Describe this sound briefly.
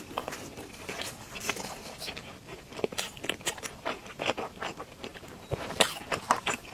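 Close-miked chewing and biting of a fried dough stick (youtiao), a steady run of short crunches and mouth clicks.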